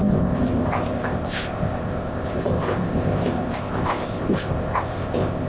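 Scattered light knocks and scrapes of a plasterer's trowel as cement mortar is scooped from a pan and thrown onto a brick wall, over a steady background hiss.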